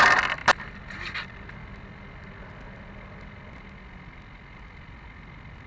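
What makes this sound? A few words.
electric ducted fan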